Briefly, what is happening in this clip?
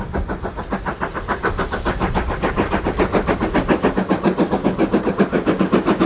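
GWR 4200 class 2-8-0 tank engine working a short goods train.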